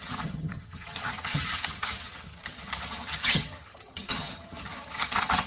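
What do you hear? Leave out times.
Parcel wrapping crinkling and rustling in irregular bursts as it is pulled off by hand.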